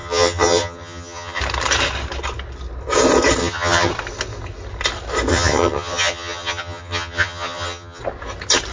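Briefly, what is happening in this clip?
Paper burger wrapper crinkling and rustling in irregular bursts as fingers pick dropped bits of food out of it, with some chewing in between.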